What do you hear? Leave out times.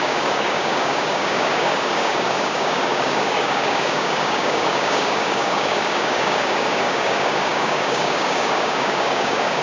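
A shop fan running: a steady, loud rushing noise.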